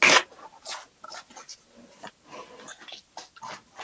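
Greeting-card pages being handled and turned: one brief, loud papery noise just after the start, then faint scattered rustles and light ticks.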